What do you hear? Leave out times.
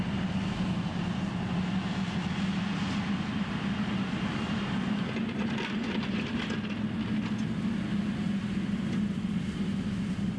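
CLAAS Xerion 5000 Trac tractor's V8 diesel running steadily under heavy load, pulling a Horsch Joker disc harrow through stubble, with a continuous rushing noise from the discs and soil.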